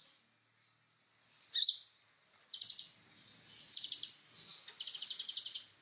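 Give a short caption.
A male Kolibri Ninja (van Hasselt's sunbird) singing: high-pitched chirps and fast trills in repeated bursts with short pauses between them.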